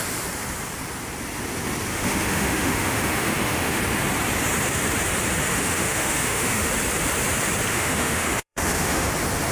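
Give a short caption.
Steady rush of a rocky river's rapids and a small waterfall pouring over boulders and rock slabs.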